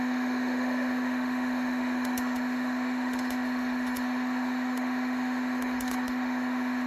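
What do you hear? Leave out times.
Hot-air popcorn maker running with a steady motor hum and rushing air, as corn kernels begin to pop.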